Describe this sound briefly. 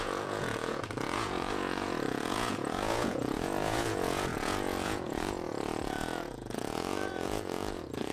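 Off-road vehicle engine revving up and down, with clattering and scraping from rough, loose ground.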